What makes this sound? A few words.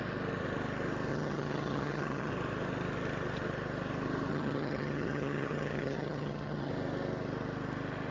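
lawn mower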